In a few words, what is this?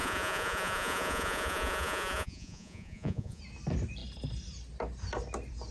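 solar panel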